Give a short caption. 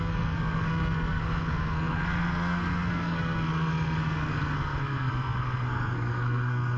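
Polaris snowmobile engine accelerating away.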